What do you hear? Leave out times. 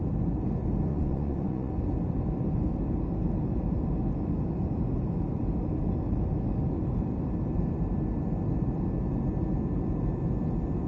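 Airbus A321 jet engine and airflow noise heard inside the passenger cabin in flight: a steady, mostly low-pitched roar with a faint constant hum above it.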